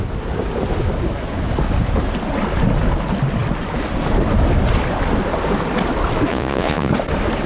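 Sea washing over rocks at the water's edge, with wind buffeting the microphone, heaviest at the start, and a few light knocks.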